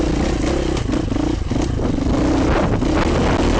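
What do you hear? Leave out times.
Husqvarna FE 450 enduro motorcycle's single-cylinder four-stroke engine running under way, heard close from a camera mounted on the bike, its note shifting up and down with the throttle.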